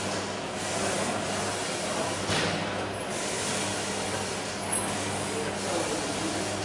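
HT-11 tea bag packing machine, the string-and-tag type, running steadily: a low motor hum under a hiss that swells and falls again and again as the machine cycles.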